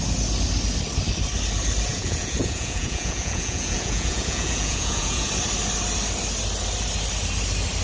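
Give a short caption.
Steady low rumble of vehicle engines and highway traffic, with a constant high hiss over it.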